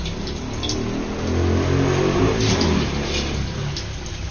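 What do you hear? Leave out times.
Battered chicken pieces deep-frying in hot oil in a wok, sizzling with scattered pops and crackles.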